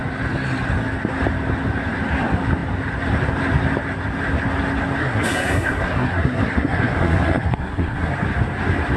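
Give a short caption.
Steady rumble and road noise of a moving vehicle.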